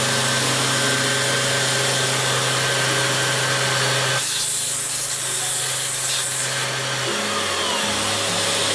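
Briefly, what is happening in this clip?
Festool sander with a 120-grit disc running steadily, drawing its dust extraction, as wood samples are pressed against it.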